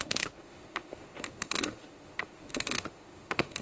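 Kung Zhu battle hamster toy swiped back and forth along the ridged power-up stripes, rattling over the ridges in about four quick bursts of clicks. This is the toy being charged up.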